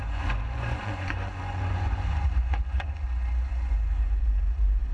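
Suzuki 250 QuadSport quad riding over grass, heard from low on its front end: a steady deep rumble of engine and wind buffeting, with a few sharp knocks from the chassis.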